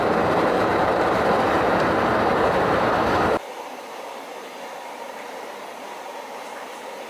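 Steady road and engine noise heard inside a car's cabin while driving through a road tunnel. About halfway through it cuts off suddenly to a faint room tone.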